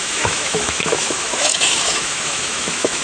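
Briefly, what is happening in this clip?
Hands rubbing a sugar-and-seasoning mix into a raw duck in a metal basin.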